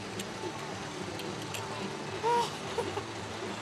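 Steady low rumble with a hum running under it, and a short pitched sound that rises and falls about two and a half seconds in.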